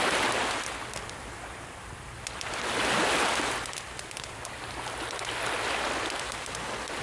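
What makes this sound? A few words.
waves and campfire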